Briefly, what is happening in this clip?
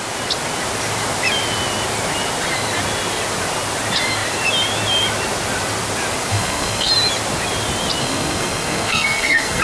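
Scattered short bird calls over a steady outdoor hiss of breeze.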